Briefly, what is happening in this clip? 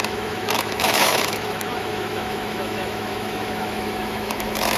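Chickpea-processing machine running.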